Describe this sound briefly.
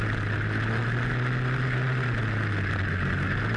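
Small kids' ATV engine running under way, its pitch rising and falling repeatedly as the throttle is worked on and off.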